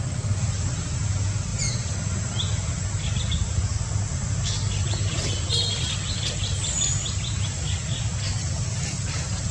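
Forest ambience: small birds give short, high chirps and whistles, scattered through and busiest in the middle, over a steady high insect buzz and a steady low rumble.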